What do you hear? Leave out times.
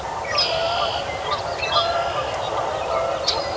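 A chorus of many animals calling: short, overlapping calls repeat throughout.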